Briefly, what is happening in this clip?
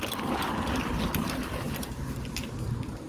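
Wind buffeting the microphone and a low, uneven rumble of movement along the road.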